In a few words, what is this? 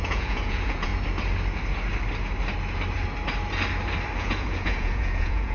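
passenger train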